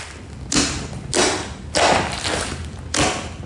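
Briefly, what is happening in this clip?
Hands squishing and pressing glossy slime with small foam beads mixed in.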